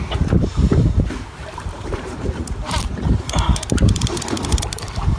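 Wind buffeting the microphone on a small boat at sea, a rumble with irregular low thumps over the sound of the water. About halfway through comes a quick run of fine clicks.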